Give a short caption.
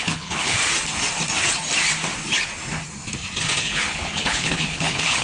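Large tent fabric rustling and swishing irregularly as it is pulled, lifted and spread out, over a faint low hum.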